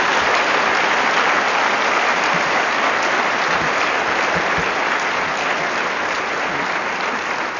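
A large audience applauding steadily, the dense clapping slowly dying down toward the end.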